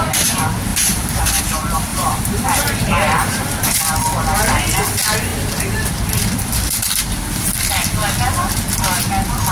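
People talking indistinctly in the background, with scattered sharp clicks and crackles over a steady low rumble.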